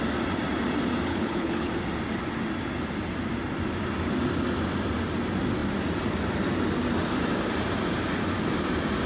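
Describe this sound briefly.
Freight wagons carrying road trailers rolling past at speed: a steady, loud rumble and rattle of wheels on rail.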